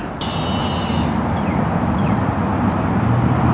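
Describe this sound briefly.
Outdoor pond ambience: songbirds calling over a steady low background rumble, the background changing abruptly at each edit.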